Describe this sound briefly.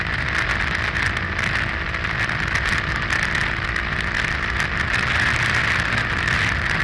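KTM 530 EXC-R single-cylinder four-stroke enduro engine pulling the bike at speed on a dirt road, mixed with heavy wind rush on the microphone and tyre noise.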